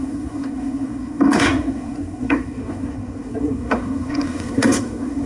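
BSR record changer cycling: a sharp clunk about one and a half seconds in, then three lighter clicks spread over the next few seconds as the mechanism drops the next 45 and moves the tone arm, over a faint steady hum.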